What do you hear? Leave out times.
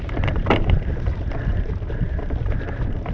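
Wind buffeting the microphone over the rumble of a cyclocross bike riding a rough, muddy climb, with frequent sharp clicks and knocks of the bike rattling over the ruts.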